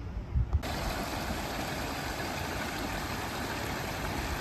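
Steady rush of water running over rocks in a small man-made stream, starting abruptly about half a second in. Before it, a few low thumps.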